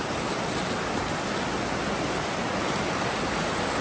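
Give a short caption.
Fast, shallow creek rushing over rocks and riffles as a steady, even roar of water.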